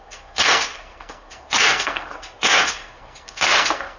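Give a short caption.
Sig Sauer MPX .177 pellet pistol, fed from a high-pressure air tank, firing semi-automatically.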